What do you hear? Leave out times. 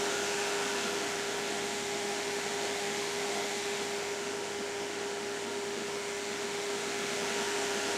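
Electric bus's cooling fan running: a steady whirring hum with a strong rushing of air.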